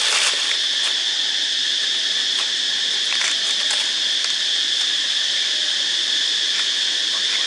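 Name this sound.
insects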